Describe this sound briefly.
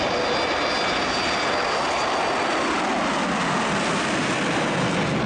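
Jet engines of a Boeing 737 at takeoff thrust as it rolls down the runway and lifts off.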